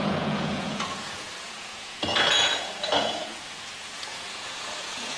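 Glass pan lid clinking against the rim of a kadai, a loud ringing clatter about two seconds in and a smaller clink just under a second later, with faint sizzling of the vegetable curry in the pan.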